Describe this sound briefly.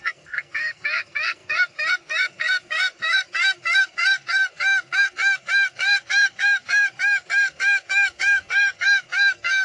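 Green junglefowl giving its 'ngekek' cackling call, a calling-out to other junglefowl.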